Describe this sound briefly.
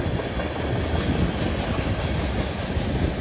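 Freight cars rolling past: a steady rumble of steel wheels on rail with the clickety-clack of wheels over rail joints, growing gradually louder.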